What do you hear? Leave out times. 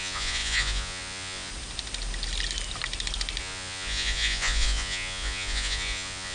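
Birds chirping and whistling in short, scattered calls, with a few sharp clicks and small splashes from a bird bathing in a stone bird bath. A low rumble runs underneath.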